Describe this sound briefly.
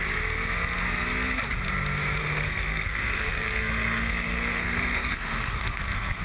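Toyota Celica GT-Four ST185's turbocharged four-cylinder engine driven hard, the revs climbing and dropping again and again as the car accelerates, shifts and slows between corners. Heavy wind and road rush over the bumper-mounted microphone.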